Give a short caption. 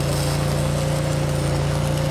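Stick-welding arc crackling steadily as a rod burns along a steel pipe fence post, over the steady drone of an engine-driven Miller Bobcat welder-generator running under load.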